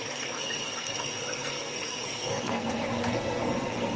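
Water trickling off an old submersible sump pump and its discharge pipe back into the sump pit as the pump is lifted out, with light clicks and a knock about two-thirds of the way through as the pump and pipe are handled.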